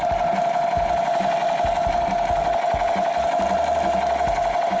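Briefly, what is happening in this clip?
A steady, rough buzzing tone, held without a break.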